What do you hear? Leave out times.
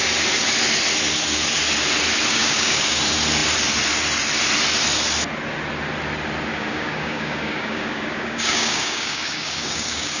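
HVLP paint spray gun hissing as it sprays clear coat mixed with metal flake, in long passes.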